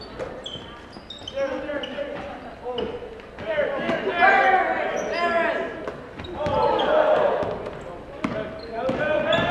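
A basketball being dribbled on a hardwood gym floor, with players' and spectators' voices and short high squeaks during live play, all echoing in the gym.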